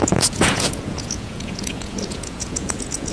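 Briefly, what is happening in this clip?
Pet hedgehog eating soft puréed chicken baby food from a ceramic dish: faint, quick wet chewing and lapping clicks.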